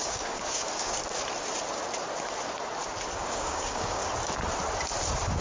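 An Abaco wild horse mare walking on a sandy forest track: soft, irregular hoof steps over a faint steady hiss.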